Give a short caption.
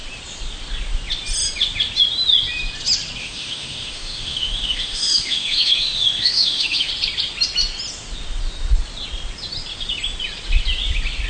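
Outdoor birdsong: several small birds chirping and trilling continuously and overlapping, with a low rumble now and then underneath.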